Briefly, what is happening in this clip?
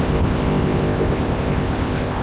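Strong wind buffeting the microphone: a steady low rush of noise, with beach surf washing underneath.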